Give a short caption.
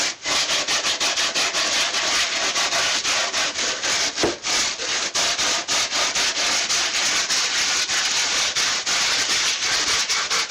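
Sandpaper gloves with 60-grit palms being rubbed back and forth over a Styrofoam armature: a loud, harsh, scratchy hiss in quick strokes with brief breaks between them.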